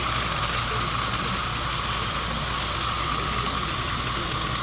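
A steady, faint hiss, consistent with dental suction running in the operatory during brace bonding prep.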